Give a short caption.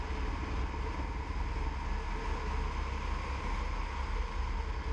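Airbus AS350 B3e Écureuil helicopter in flight: its rotor and turboshaft engine make a steady, loud noise with a deep rumble and a thin, steady whine.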